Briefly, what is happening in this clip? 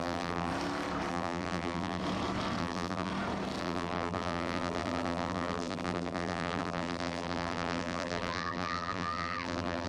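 A pack of Ford Crown Victoria race cars with V8 engines running laps on a dirt oval. Several engines sound at once, their pitch rising and falling as the cars accelerate and pass.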